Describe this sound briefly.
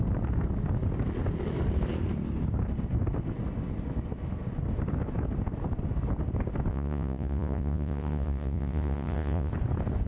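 Wind buffeting the microphone of a moving vehicle, over steady engine and road noise.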